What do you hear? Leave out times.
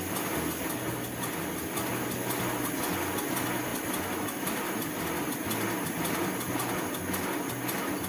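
Miniature live steam locomotive running light on a stand with its wheels lifted clear: a steady, rapid mechanical clatter from the spinning wheels and valve gear.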